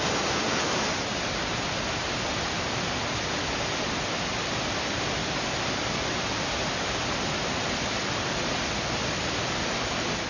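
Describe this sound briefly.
Zigzag River's mountain stream water rushing over logs and small waterfalls in a steady wash of noise.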